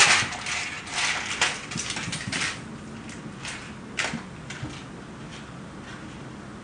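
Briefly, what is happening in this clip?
Bengal kittens playing with crinkle toys: spells of quick crinkling and rustling bursts, mixed with paws and claws skittering on a wooden floor.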